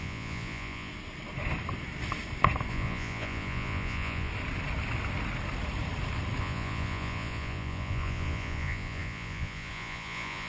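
Steady wind buffeting and water rushing past a wakeboarder towed behind a boat, as heard on a body-worn action camera's microphone, with a brief sharp knock about two seconds in.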